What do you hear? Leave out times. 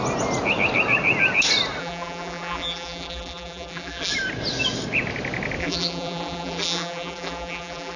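Bonsai scissors snipping Japanese black pine needles.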